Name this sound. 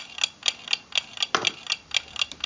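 clock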